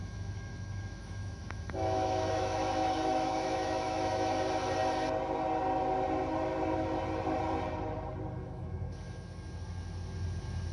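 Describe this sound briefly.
CSX diesel freight locomotive approaching, its low engine rumble growing steadily louder.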